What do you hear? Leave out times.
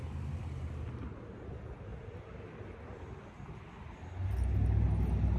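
Wind rumbling on a phone's microphone, mixed with road traffic.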